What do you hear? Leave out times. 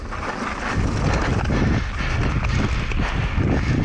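Heavy wind buffeting on an action camera's microphone at mountain-bike downhill speed, over the rumble of knobby tyres on a dirt trail.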